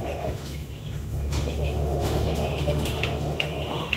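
Chickens clucking softly: a scatter of short, high calls, most of them in the second half, over a steady low hum.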